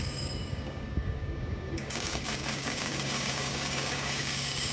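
MIG welding arc crackling steadily as a replacement coil spring bucket is welded onto a Jeep axle, starting a little under two seconds in.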